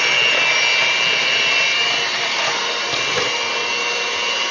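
Electric hand mixer running steadily with a high motor whine, its beaters whisking a thin, watery pumpkin pie filling in a metal mixing bowl.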